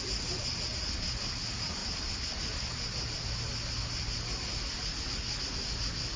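Steady, high insect chorus shrilling without a break, with a low steady rumble underneath.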